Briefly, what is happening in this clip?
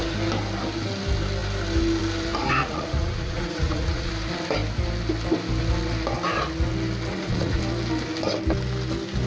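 Boiled peas and potato hitting hot mustard oil and browned onions in a frying pan: a steady frying sizzle.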